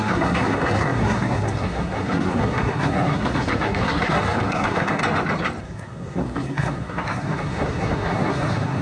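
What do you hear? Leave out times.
Hitachi ZX200-3 hydraulic excavator working: its four-cylinder Isuzu diesel runs under load while the boom and bucket move, with the steel crawler tracks clattering as it travels.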